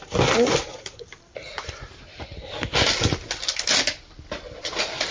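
Paper booklets and plastic bags of Lego parts rustling and clattering as the set is unpacked, with scattered light clicks and one sharp knock about four seconds in.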